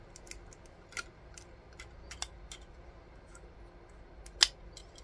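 Light clicks and taps of LEGO plastic pieces being handled as a minifigure is fitted into a vehicle's cab under its hinged canopy, with one sharper click about four and a half seconds in.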